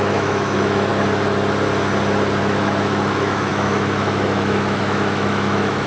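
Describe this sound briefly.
Mercedes-Benz OM603 inline-six turbodiesel with a Holset turbo, running steadily in a boat under way.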